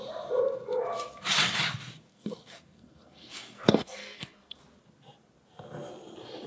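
Pencil scratching lines onto a beech block, with short strokes of scraping, and one sharp knock of a metal combination square set down on the wooden bench about three and a half seconds in. Near the end comes a softer, longer scrape as a compass scribes an arc on the wood.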